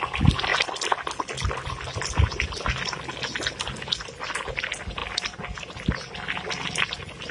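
Pot of sliced bamboo shoots at a hard rolling boil, the water bubbling with many small pops, and a few low thumps.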